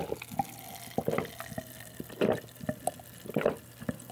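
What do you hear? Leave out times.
A person gulping pink soda from a glass mug close to the microphone.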